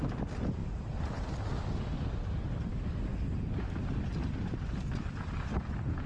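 Heavy wind buffeting on a helmet-mounted camera's microphone during a fast mountain-bike descent, over tyre rumble on a gravel trail and scattered small clatters from the bike over the rough surface.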